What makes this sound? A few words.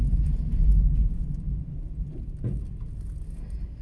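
car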